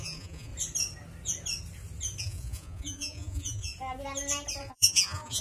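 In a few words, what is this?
bird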